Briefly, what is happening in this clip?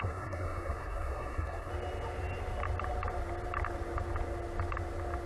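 John Deere tractor's diesel engine running steadily under way, heard inside the cab as a low rumble with a steady hum.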